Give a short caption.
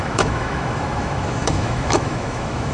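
Ice hockey sticks clacking on the puck and ice.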